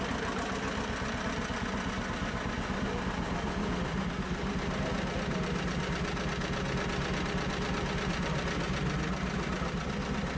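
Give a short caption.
1949 John Deere BW tractor's two-cylinder engine running steadily while working a front loader.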